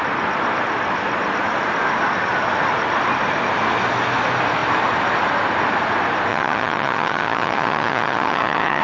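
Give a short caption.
Steady noise of a harbour ferry under way: engine rumble and rushing water blended into one even hiss, with no separate events.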